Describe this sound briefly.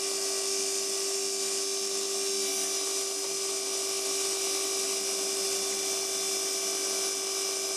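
Small brushed motor running flat out with a steady high whine and a hiss from its sparking brushes. It is being run to destruction on a microwave-oven-transformer supply, its commutator mechanically damaged and overheating.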